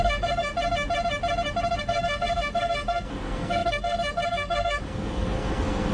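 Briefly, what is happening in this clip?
Truck's diesel engine running under load on an uphill climb, heard from inside the cab.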